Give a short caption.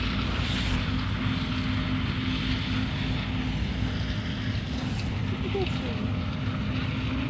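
A vehicle running steadily: a continuous low rumble with a steady hum, holding the same level throughout.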